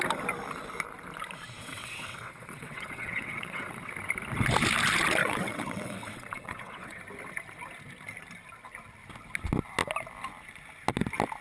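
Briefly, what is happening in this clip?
Scuba diver breathing through a regulator underwater.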